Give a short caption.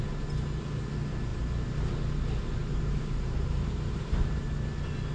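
Steady low vehicle rumble with a constant hum, broken by a few brief faint clicks.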